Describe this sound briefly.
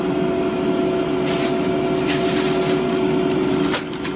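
Steady hum of a kitchen appliance's electric fan motor, holding one constant mid-pitched tone.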